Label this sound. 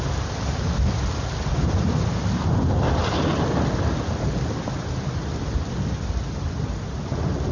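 thunderstorm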